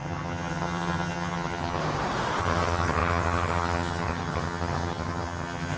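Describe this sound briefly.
Road traffic on the street alongside: a car going by.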